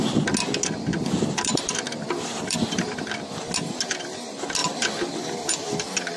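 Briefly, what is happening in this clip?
Steel spanner working a rusty bolt on a plough's landside plate.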